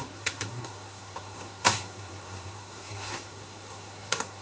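Scattered clicks and taps of a laptop motherboard being pressed and fitted into the laptop's plastic base, with one louder knock about two seconds in.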